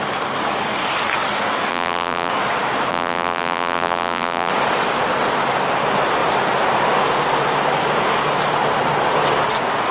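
Steady rushing noise of wind on the microphone, with a faint low steady hum underneath.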